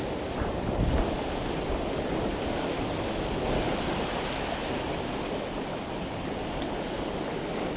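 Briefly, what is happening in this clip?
Sea waves washing and churning against jetty rocks, a steady rushing wash with wind buffeting the microphone.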